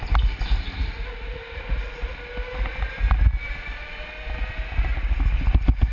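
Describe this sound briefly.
Go-kart motor whining, its pitch rising again and again as the kart accelerates out of each corner, over a steady low rumble from the kart running on the track.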